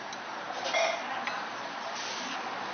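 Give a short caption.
A metal spoon clinks against a stainless-steel rice bowl and a stone pot as rice is scooped into a pot of gomtang, against steady restaurant room noise. The loudest clink.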